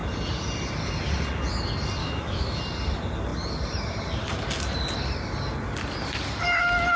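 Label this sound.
cat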